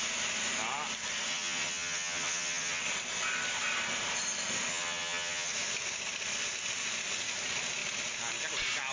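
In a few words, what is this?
machinery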